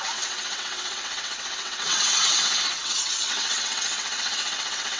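Action-film soundtrack played through a TV speaker: a long burst of rapid automatic gunfire with glass shattering. It starts suddenly, gets louder about one and a half seconds in and cuts off shortly before the end.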